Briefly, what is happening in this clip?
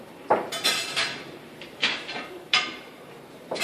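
Pool balls clacking against one another as they are taken from their box and set out on the table: a run of sharp, ringing clicks at irregular intervals.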